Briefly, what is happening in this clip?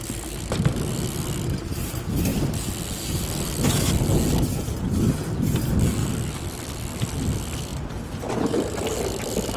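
BMX bike being ridden: tyres rolling over paving and concrete, the rear hub freewheel ratcheting while coasting, with sharp knocks and landing impacts from tricks at several points.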